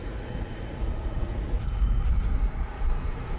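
Large four-wheel-drive John Deere tractor's diesel engine idling, heard outdoors as a steady deep rumble that grows louder from about halfway through.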